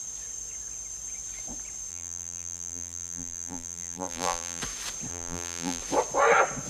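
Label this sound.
animal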